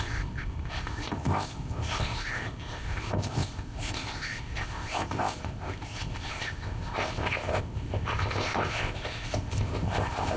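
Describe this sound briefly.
Pages of a photo book being turned and smoothed by hand: paper rustling and sliding in irregular short swishes.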